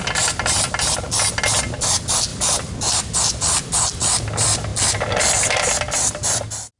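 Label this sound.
aerosol spray can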